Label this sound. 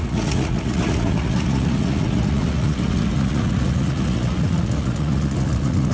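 car engine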